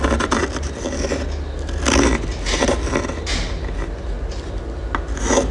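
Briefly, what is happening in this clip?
Uni-ball Fine pen tip scratching across textured sketch paper in uneven strokes and loops as a signature is written.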